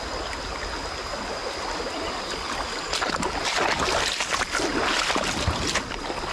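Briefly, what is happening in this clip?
A stream in high, fast flow, its water rushing steadily with louder bouts of splashing.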